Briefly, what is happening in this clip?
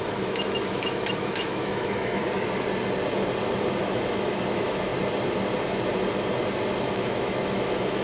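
Hot-air rework station blowing steadily on a flex-cable connector to melt its solder for removal, set to about 270 °C at 25% airflow.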